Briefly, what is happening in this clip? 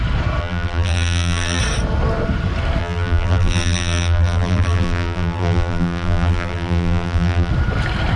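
Outboard motor running under way, with wind buffeting the microphone as a steady low rumble.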